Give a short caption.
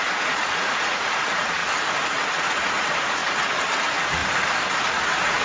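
Steady, even rain falling.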